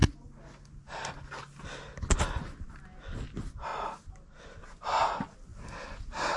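A person breathing hard from climbing exertion, with short, gasping breaths about once a second.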